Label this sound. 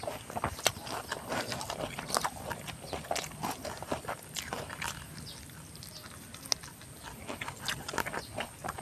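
chewing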